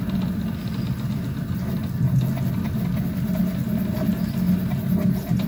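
Prusa i3 MK3 3D printer with a Skelestruder extruder and E3D Volcano hotend, printing fast. Its stepper motors buzz with a constantly shifting pitch as the print head traces the first layers.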